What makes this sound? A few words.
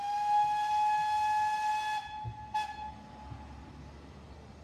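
steam locomotive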